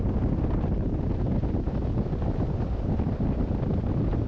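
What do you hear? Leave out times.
Steady wind buffeting the microphone, with the rush of sea water and waves beneath it.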